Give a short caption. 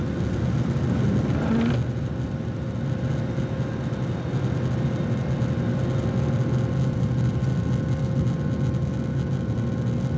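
Cabin noise of a Boeing 737-800 airliner in flight: the steady rumble of its CFM56 jet engines and airflow, with a faint steady whine on top.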